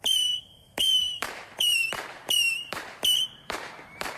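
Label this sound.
firework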